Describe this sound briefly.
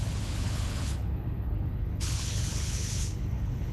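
A gravity-feed paint spray gun hissing in bursts as compressed air atomises paint onto a car's side panels.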